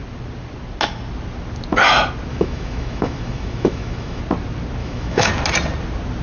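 A drinking glass set down sharply on a kitchen counter about half a second in, then a short rush of noise, four soft footsteps at an unhurried pace, and a door pushed open with a cluster of clicks near the end.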